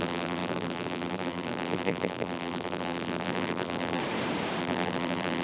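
Surf breaking and washing up a sand beach: a steady rush of white water.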